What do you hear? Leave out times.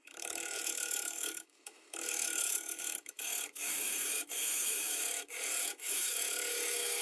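Turning tool cutting into a spinning eucalyptus burl bowl blank on a wood lathe.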